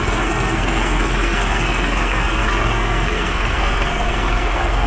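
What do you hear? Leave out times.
Mitsubishi Fuso Canter's 3.0 litre turbo diesel engine idling steadily.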